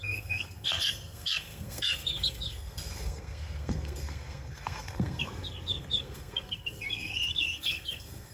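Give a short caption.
Young Lemon Millefleur Sablepoot bantam chicks cheeping in runs of short, high peeps that come and go, with scattered sharp taps between them.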